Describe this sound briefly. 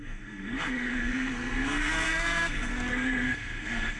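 KTM SX 150 two-stroke single-cylinder motocross engine, heard from on board, revving up and dropping back again and again as the bike is ridden hard around the track, over a steady rush of noise.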